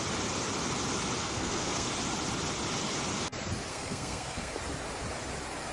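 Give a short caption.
Fast-flowing floodwater rushing and churning in a steady roar.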